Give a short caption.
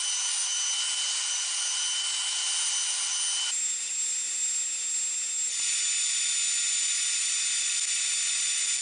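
Electric wood router running and cutting hardwood, a steady high-pitched whine that changes character several times as one cut gives way to another.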